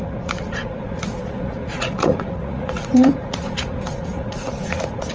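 Oracle cards being handled and shuffled: scattered soft clicks and flicks of card stock, with a sharper snap about two seconds in.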